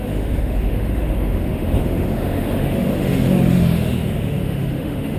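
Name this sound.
road traffic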